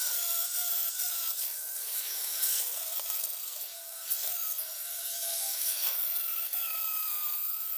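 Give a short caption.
Angle grinder with a hard grinding disc running against the steel face of an anvil, taking off metal in rough bulk removal. A steady hissing grind with a motor whine that wavers in pitch as the disc is pressed into the work.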